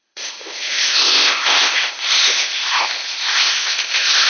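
Fabric rustling in uneven bursts inside a small tent as someone shifts about in a jacket and blanket, starting a moment in, the loudest burst about a second in.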